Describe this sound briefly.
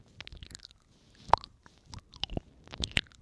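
Wet ASMR ear-eating mouth sounds made right up against a wired earphone's inline microphone.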